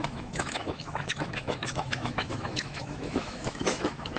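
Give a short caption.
Close-miked ASMR eating of thick peanut sauce: a plastic spoon scraping around a glass bowl, mixed with wet, sticky mouth sounds.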